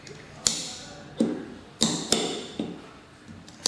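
Precision optical-fibre cleaver being worked by hand to cleave a bare fibre: about six sharp clicks and snaps from its clamps, lid and blade carriage.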